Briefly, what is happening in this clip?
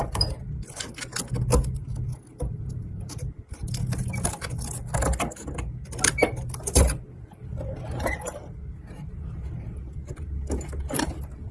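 Screwdriver tip scraping and prying at the rusted steel hubcaps of a pressed-steel toy truck's rubber wheels: scattered scrapes and clicks.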